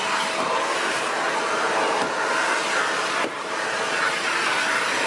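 Shark NV680 Powered Lift-Away vacuum cleaner running steadily while vacuuming carpeted stairs, with one short dip in loudness a little past halfway.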